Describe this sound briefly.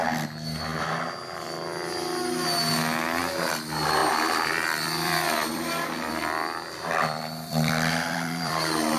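Electric radio-controlled helicopter in flight, the pitch of its rotor and motor sweeping up and down again and again as it manoeuvres and passes close, over a steady high whine.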